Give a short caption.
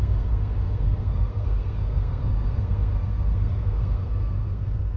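Multi-chime air horn of an EMD SD40-3 diesel locomotive, heard from inside the cab.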